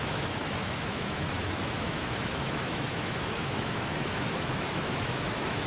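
Steady, even hiss with a low rumble underneath: the background noise of a diving venue.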